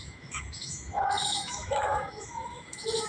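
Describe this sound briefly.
Small birds chirping over and over in short high bursts, with a faint steady high tone underneath.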